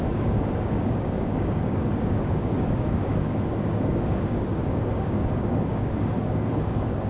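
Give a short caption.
Steady drone inside a lorry's cab cruising on the motorway: engine running with a constant low hum, under tyre and wind noise.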